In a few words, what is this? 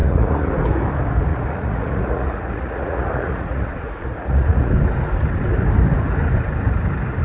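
rumble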